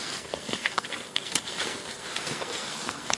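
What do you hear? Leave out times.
Bean plants rustling, with scattered small clicks and snaps, as beans are picked by hand and a crow pulls at the leaves beside them.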